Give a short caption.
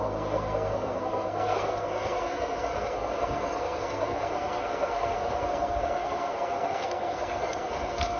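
Radio-controlled scale CAT D9 crawler tractor driving steadily while towing a loaded log trailer. Its drive gives a steady whirr, its tracks clatter over dry dirt, and a few sharp clicks come through.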